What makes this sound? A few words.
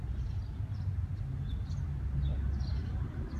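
outdoor ambience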